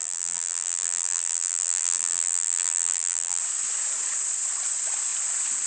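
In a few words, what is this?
cicada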